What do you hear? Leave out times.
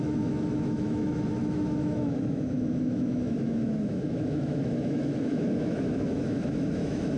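Twin electric ducted fans of a Freewing A-10 Thunderbolt II RC jet, heard from on board over wind rush.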